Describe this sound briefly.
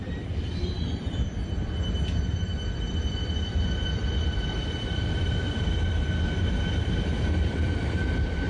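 X'Trapolis electric suburban train running past on the rails: a continuous rumble with a steady high whine through most of the pass.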